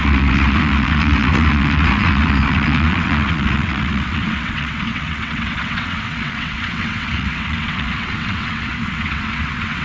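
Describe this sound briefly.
ROPA Maus 5 sugar beet loader at work: a mass of beets rattling through its cleaning rollers and conveyor and tumbling into a truck trailer, over the machine's steady running.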